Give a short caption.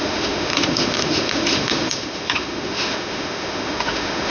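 Irregular small snips and clicks of hand work with a small cutting tool close to the microphone, over a faint steady hum.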